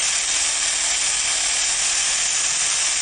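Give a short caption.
Power tool grinding the steel blade of tailor's shears, a steady abrasive hiss with no break, as pits and discoloration are taken off the blade surface.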